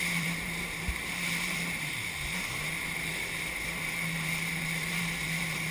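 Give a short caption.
Jet ski engine running under way on open sea, with water and spray rushing against the hull.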